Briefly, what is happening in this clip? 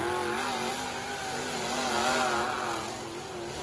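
Several demolition derby pickup trucks' engines revving hard, rising and falling in pitch over and over, with a few sharp bangs.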